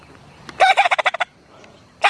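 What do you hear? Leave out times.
Wild turkey toms gobbling.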